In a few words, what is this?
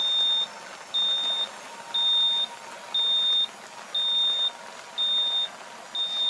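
tractor harrow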